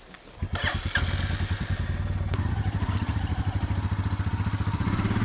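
Royal Enfield Meteor 350's single-cylinder engine starting up under half a second in, catching after a few strokes and settling into a steady, fast-pulsing idle.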